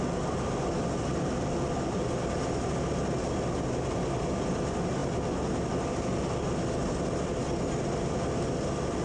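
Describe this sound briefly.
Cat D8K crawler bulldozer's diesel engine running steadily under load, with the rattle of its steel tracks, loud and unbroken.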